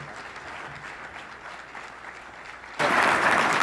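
Audience applauding: faint and thin at first, then much louder applause cutting in abruptly about three seconds in.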